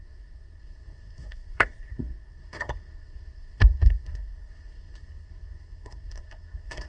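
Scattered clicks and knocks of fishing tackle being handled on a bass boat's deck, with two heavier low thumps about four seconds in.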